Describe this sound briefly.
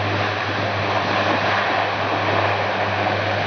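Turboprop engines and six-bladed propellers of a C-130J Hercules running as it taxis.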